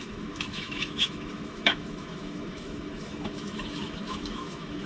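Light clinks and handling of a drink container with a little liquid being poured, over a faint steady low hum from a microwave running off an inverter.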